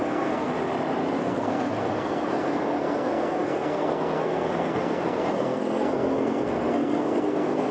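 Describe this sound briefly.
Motorcycle engine running at a steady road speed with wind rush.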